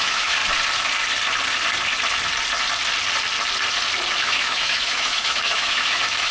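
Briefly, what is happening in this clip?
Ghee sizzling steadily in a kadhai as chopped green garlic, green chillies and whole spices fry in it.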